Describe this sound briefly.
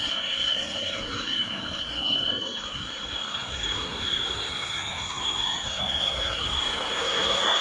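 Scratch-built RC oval car's motor and drivetrain giving a steady high-pitched whine as it laps a banked concrete track.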